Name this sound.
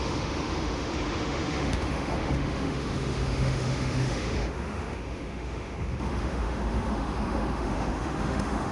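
traffic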